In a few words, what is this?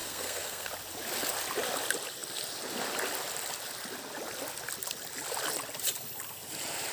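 water lapping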